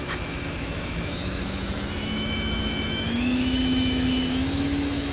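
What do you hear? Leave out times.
Radio-controlled Hurricane model airplane's engine running at full throttle on takeoff.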